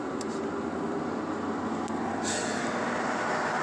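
Steady low hum of a car heard from inside its cabin, slowly growing a little louder, with a couple of faint clicks.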